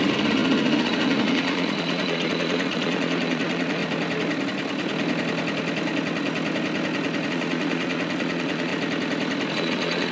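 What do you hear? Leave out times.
CPI GTR 49cc sport moped's engine running while the bike stands still.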